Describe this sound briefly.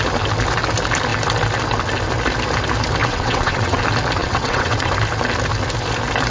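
Pork-belly kimchi stew simmering in a yellow aluminium pot, a steady dense crackle and pop of bubbles breaking on the broth. A low steady hum sits underneath.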